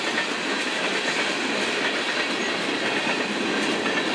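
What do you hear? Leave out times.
Freight train coal cars rolling past close by: steel wheels on rail making a loud, steady rolling noise.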